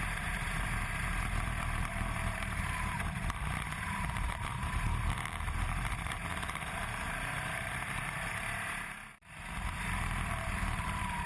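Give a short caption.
Wind rushing over a motorcycle-mounted camera's microphone, with the motorcycle's engine running underneath as it rides along.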